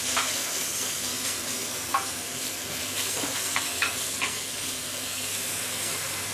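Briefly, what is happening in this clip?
Julienned carrot and shiitake mushroom sizzling in hot oil in a stainless steel wok over high heat, with a steady hiss. A wooden spatula stirs them, scraping and knocking against the metal now and then.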